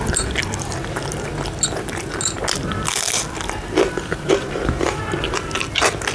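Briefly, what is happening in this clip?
Close-up chewing of food, with small wet mouth clicks throughout.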